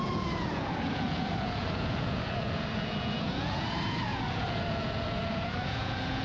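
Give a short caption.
Whine of a 5-inch FPV quadcopter's four brushless motors (T-motor F40 Pro II, 2400 kV, on 5S) driving its propellers, the pitch rising and falling several times as the throttle changes, over a steady rush of air noise.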